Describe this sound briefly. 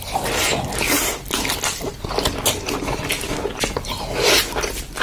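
A person chewing bites of salmon nigiri sushi: soft raw salmon and rice worked in the mouth, with many irregular wet clicks of eating throughout.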